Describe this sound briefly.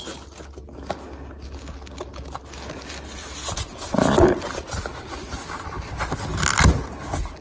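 Cardboard trading-card hobby box being handled and opened by hand.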